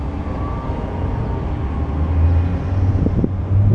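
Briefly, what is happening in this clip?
Wind gusting on the microphone in low thumps.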